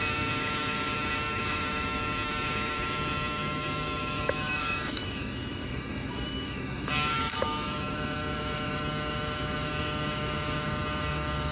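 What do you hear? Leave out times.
Electric hair clippers running with a steady buzz while cutting a fade haircut.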